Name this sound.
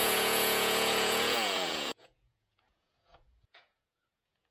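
chainsaw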